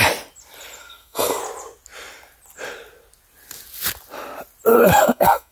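A man coughing several times with heavy breaths between, the loudest two coughs coming close together near the end.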